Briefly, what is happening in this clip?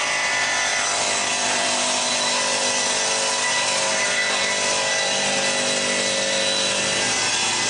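Table saw ripping a pine 2x8 lengthwise: the blade's steady cutting noise over the motor's whine.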